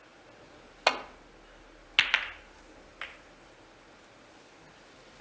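Snooker balls clicking: one sharp click about half a second in as the cue strikes the cue ball, then a close double click a second later as it hits the balls in the pack, and a fainter click after that. Applause cuts off at the very start.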